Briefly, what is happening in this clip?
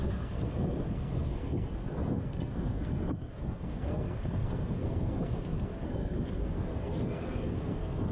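Steady wind noise buffeting the microphone of a camera riding on a moving bicycle, a continuous low rumble with street traffic underneath.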